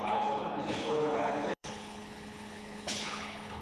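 Factory machinery hum, a steady low tone, with voices in the background; the sound drops out for a moment about halfway, and a short burst of noise comes in near the end.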